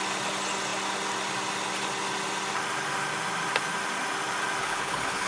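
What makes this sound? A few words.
tart dough pressing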